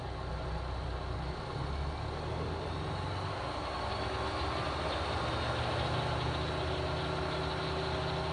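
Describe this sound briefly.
Small single-engine propeller airplane's piston engine running at low taxi power, heard from inside the cockpit: a steady drone with small shifts in pitch as the plane rolls along the taxiway.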